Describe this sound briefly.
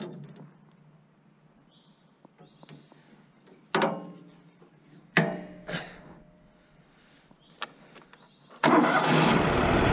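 Several sharp knocks and clicks.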